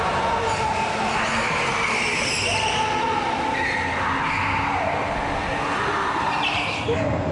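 Indoor go-karts racing through a turn on a concrete track: their motors whine steadily, with the pitch sliding down and back up about halfway through as karts pass, over a constant rush of tyre and motor noise.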